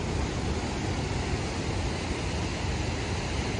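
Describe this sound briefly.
Waterfall and rapids of a river in flood: a steady, loud rush of water pouring over the rocks.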